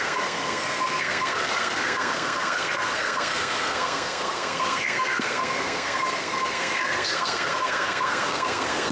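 Tropical forest ambience: a steady high-pitched insect-like trill with repeated short chirping calls over it, and a sharp knock or snap near the end.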